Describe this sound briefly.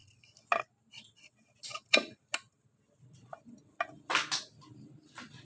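Scattered sharp metallic clicks and clinks of small parts being handled and fitted on a motorcycle's aluminium clutch cover.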